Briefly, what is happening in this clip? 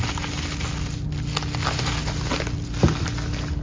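Bubble wrap and plastic packaging rustling and crinkling as it is handled and pulled from a cardboard box, with scattered sharper clicks and crackles.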